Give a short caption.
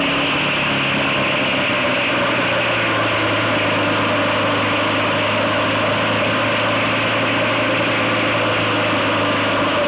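Motorcycle engine heard from the rider's onboard camera.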